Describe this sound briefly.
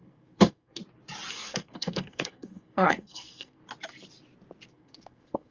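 Cardstock being cut on a sliding-blade paper trimmer.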